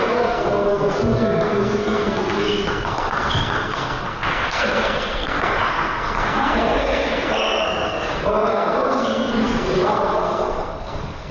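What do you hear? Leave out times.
Table tennis ball pinging off the table and rubber-faced paddles at intervals during play, with people talking in the hall throughout.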